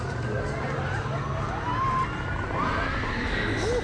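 Steady low rumble of wind and machinery on a seat-mounted action camera aboard a KMG Inversion swing ride in motion. Over it, riders' voices call out in several long cries that rise and fall in pitch.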